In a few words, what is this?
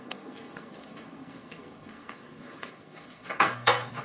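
door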